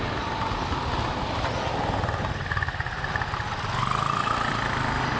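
Wind rumbling over the camera microphone on a moving motor scooter, with the scooter's engine running underneath.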